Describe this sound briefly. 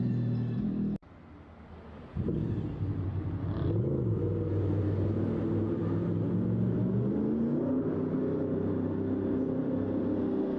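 Toyota GR GT3 race car's twin-turbo V8 running hard on track, its pitch climbing and dropping repeatedly as it accelerates and backs off.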